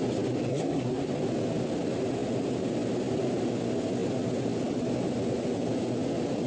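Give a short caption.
Heavy industrial plant machinery in a CO2 plant running loud and steady, with a low hum under it.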